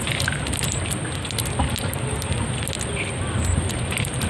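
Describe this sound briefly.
Outdoor mudflat ambience: a steady low rumble with many faint scattered clicks and crackles and a thin, steady high-pitched whine.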